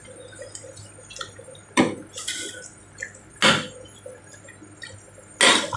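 Stainless steel ladle stirring soup in a stainless steel saucepan, clinking against the pot three times, the last two knocks the loudest, with faint sloshing of the broth between.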